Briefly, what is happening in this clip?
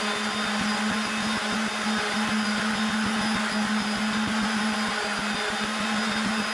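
Electric random orbit sander running steadily with a constant hum as its pad works wood sandpaper over a rusty cast iron table saw top.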